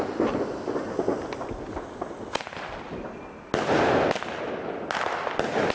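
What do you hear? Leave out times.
Lesli Brutus 36-shot Pyromold salute battery firing: a brief fuse hiss.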